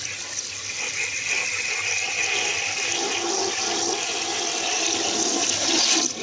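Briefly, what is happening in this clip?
Toilet flushing.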